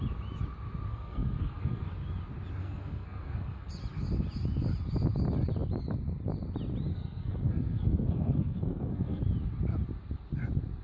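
Outdoor ambience dominated by an uneven low rumble on the microphone, with birds chirping now and then.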